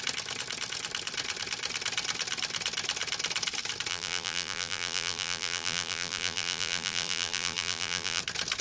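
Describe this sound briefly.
Push-button switches on an Onkyo TX-26 stereo receiver clicking rapidly over and over as they are worked in and out to spread DeoxIT D5 contact cleaner over their contacts.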